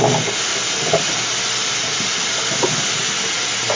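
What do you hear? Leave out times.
Kitchen faucet running steadily into a sink as vegetables are washed under it, with a few light knocks and clatters as things are handled in the stream.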